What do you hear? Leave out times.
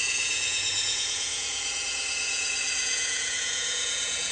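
AMK-75 belt sharpener running a 200-grit 3M Trizact belt, grinding the edge of a Shun kitchen knife: a steady hissing grind with a high whine.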